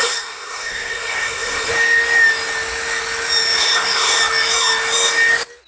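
Corded electric drill spinning a nylon abrasive wheel against charred spruce: a steady motor whine with a rough scrubbing hiss as the wheel cleans the burnt layer off the wood. About five and a half seconds in the sound drops suddenly and goes on much more faintly.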